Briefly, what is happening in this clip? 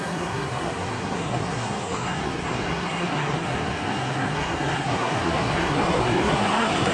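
MTR Kwun Tong Line C-train at an underground station platform: a steady hum and rumble.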